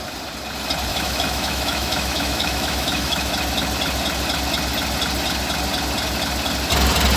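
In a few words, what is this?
truck engine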